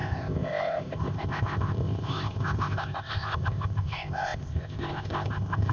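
Steady low engine rumble of a moving passenger vehicle, heard from inside its open-sided cabin, with women laughing and shrieking over it.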